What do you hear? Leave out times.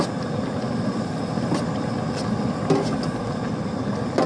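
Steady rushing noise of a propane burner under a large pot, with scattered sharp metal knocks and scrapes as cooked sausage is scraped off a metal sheet pan into the pot with a spoon.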